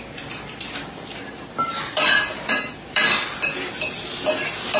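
Metal forks clinking and scraping against plates while noodles are eaten: faint at first, then a string of short sharp clinks from about one and a half seconds in.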